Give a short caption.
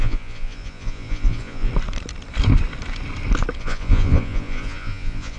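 Mountain bike descending a dirt trail: the tyres roll over dirt while the bike keeps knocking and rattling over bumps.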